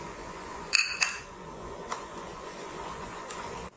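Two sharp clinks about a second in, a quarter second apart, each ringing briefly, as a bowl knocks against the rim of a plastic mixing bowl while flour is tipped in. A fainter tap follows near two seconds, over a steady background hum.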